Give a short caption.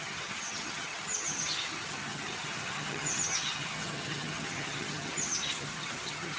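A bird chirping.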